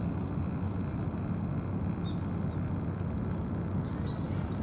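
Steady low outdoor rumble, with a few brief, faint bird chirps about two seconds in and near the end.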